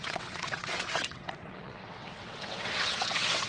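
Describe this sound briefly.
Hands crumbling wet sand-cement concrete lumps in a tub of water: gritty crackling and water sloshing.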